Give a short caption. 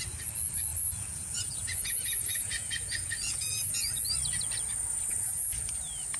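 Outdoor ambience of birds calling and chirping.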